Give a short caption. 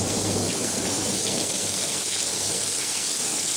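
Heavy wind-driven rain pouring down in a sudden downpour, a steady dense hiss.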